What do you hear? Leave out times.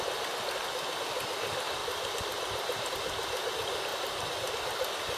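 Steady rush of flowing water, an even hiss with no breaks.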